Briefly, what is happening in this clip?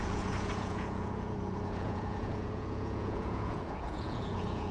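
Go-kart engine heard from the driver's seat, running hard around the track, its pitch dropping and climbing again several times as the kart slows for corners and accelerates out of them.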